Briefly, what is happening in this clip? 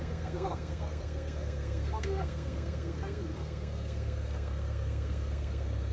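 A heavy machine's engine running steadily, a low even rumble.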